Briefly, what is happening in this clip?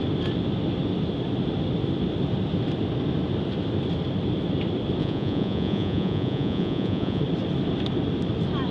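Steady cabin noise of a jet airliner in climb.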